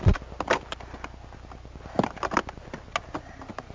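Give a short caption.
Zulu fighting sticks clacking against each other and against cowhide shields in stick-fighting practice: a scatter of sharp, irregular knocks.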